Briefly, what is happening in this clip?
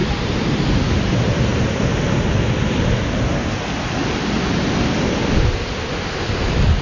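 A large waterfall's steady rushing.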